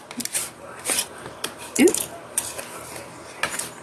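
Clear plastic blister packaging of a nail stamper being handled, giving scattered light clicks and crackles, with a brief murmured voice sound about two seconds in.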